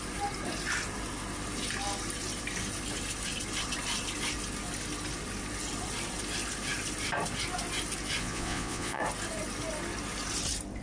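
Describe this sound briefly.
Tap water running steadily into a stainless-steel sink over fish being cleaned with a knife.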